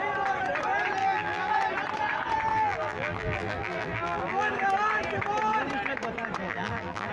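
Several people's voices talking and calling out over each other close by, a steady run of overlapping chatter.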